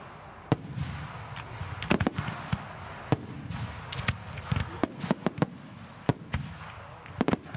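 Aerial fireworks bursting in the sky: many sharp bangs at irregular intervals over a continuous crackling hiss, with a quick run of bangs near the end.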